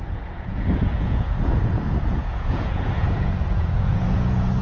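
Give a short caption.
A motor vehicle's engine.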